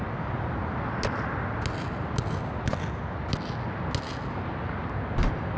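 A basketball being dribbled on an outdoor court: six sharp, evenly spaced bounces, then a thump and a brief swish as the ball drops through the hoop's net near the end.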